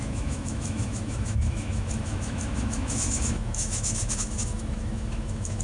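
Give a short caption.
Wire-mesh sieve shaken and tapped over a glass bowl to sift flour and cocoa.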